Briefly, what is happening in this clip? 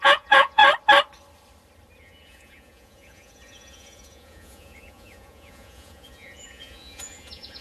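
Turkey gobble.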